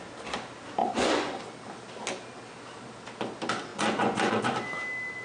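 A pencil scratching on painted drywall as it traces around an electrical box held to the wall: short scattered strokes, with a busier run of them about four seconds in.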